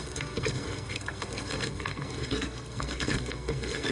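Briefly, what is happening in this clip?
Lemon halves being pressed and twisted by hand on a plastic citrus reamer: irregular squelching and scraping of the fruit against the ridged cone, with juice running into the bowl.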